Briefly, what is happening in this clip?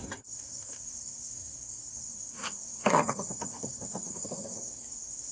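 Power drill driving a screw into a wooden deck board.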